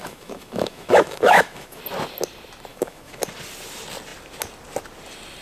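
Backpack zipper pulled shut in two quick loud rasps a little over half a second in, then a softer pull, followed by scattered light clicks and rustles of the pack being handled.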